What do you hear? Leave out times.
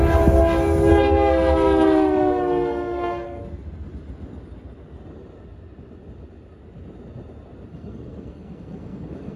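Union Pacific GE diesel locomotive's horn sounding a short chord.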